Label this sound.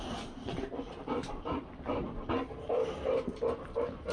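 dog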